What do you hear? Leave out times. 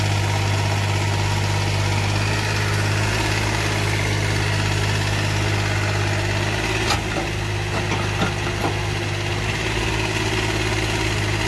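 Yanmar ViO mini excavator's diesel engine running steadily as it digs and loads soil.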